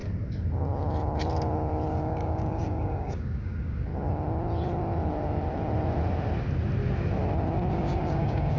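A kitten growling over its dry kibble, three long low growls of about two and a half seconds each with short breaks between them, the food-guarding growl of a kitten eating beside its siblings. Faint crunching clicks of kibble and a steady low rumble lie underneath.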